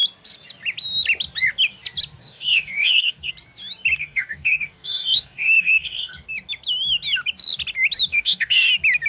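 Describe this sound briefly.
Oriental magpie-robin singing without pause: a fast, varied stream of loud whistled notes, slurs and chattering calls.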